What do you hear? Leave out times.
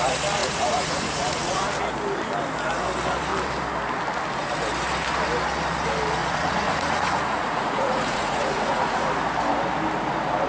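A truck's engine running steadily at low speed while the truck manoeuvres, with faint voices in the background.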